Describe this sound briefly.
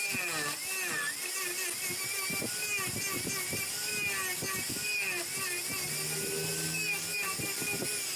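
Angle grinder cutting into a wooden vase blank spinning on a lathe; its whine dips in pitch and recovers over and over as it bites into the wood.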